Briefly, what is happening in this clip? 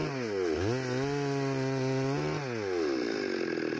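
Stihl two-stroke chainsaw ripping lengthwise along the grain of a squared log, running loud throughout.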